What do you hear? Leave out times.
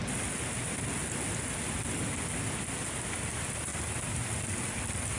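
Heavy rain pouring steadily.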